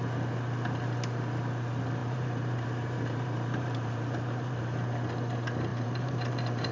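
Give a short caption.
Metal lathe running steadily while a twist drill held in the tailstock chuck bores into the spinning workpiece: a constant motor hum.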